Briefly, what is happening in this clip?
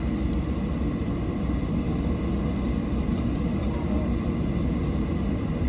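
Steady low jet-engine rumble heard inside the cabin of a Boeing 737-700 moving on the ground after landing.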